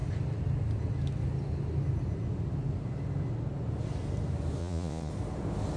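Steady low vehicle rumble, with a short horn toot near the end.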